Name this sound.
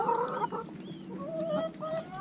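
chicken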